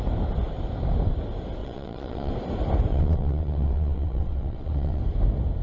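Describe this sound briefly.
Ocean swell surging and breaking in white water against a rock ledge.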